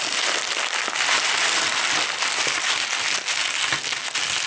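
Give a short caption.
Oreo cookies being crushed by hand inside a plastic bag: dense crinkling of the plastic and crunching of the biscuits in two long stretches with a quieter pause between.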